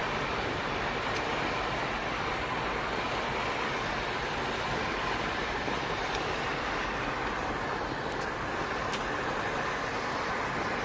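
Steady road noise of a car driving at speed, heard from inside the cabin: tyre rumble and engine hum.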